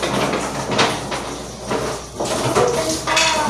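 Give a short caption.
Kitchen clatter: dishes, cookware and utensils knocking and clinking now and then.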